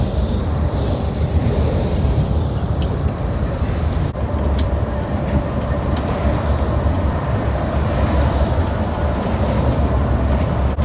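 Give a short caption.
Coach bus driving on a wet road, heard from inside the cabin: a steady low rumble of engine and tyres, with a few faint clicks.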